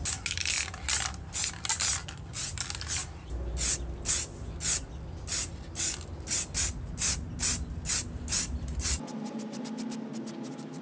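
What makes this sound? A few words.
spray can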